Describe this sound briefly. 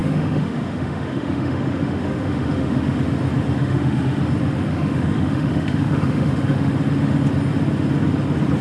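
Truck's diesel engine running steadily under way.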